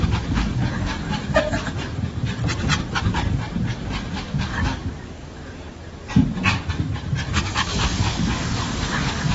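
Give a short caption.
Small dog (Pomeranian) panting faintly.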